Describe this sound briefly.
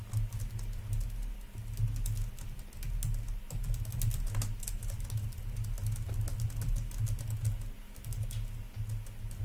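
Scattered clicks of typing on a computer keyboard, over a low rumble that comes and goes.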